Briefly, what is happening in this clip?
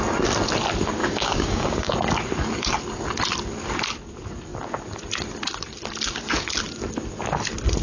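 Close-up wet chewing and lip-smacking with many short sharp mouth clicks, from a person eating rice mixed with kadhi by hand.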